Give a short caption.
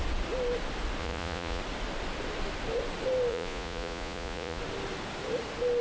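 Owl hooting in short runs of calls, again and again, over a steady wind noise.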